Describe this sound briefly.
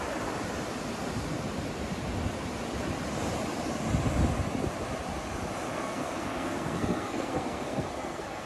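Ocean surf breaking and washing over a rock shelf, with wind blowing across the microphone.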